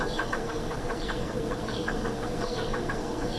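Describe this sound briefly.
Cat licking water off its paw: a quick run of small wet clicks from the tongue. Faint high falling chirps repeat through it, over a steady low hum.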